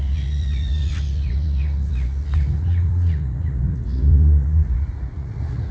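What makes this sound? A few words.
car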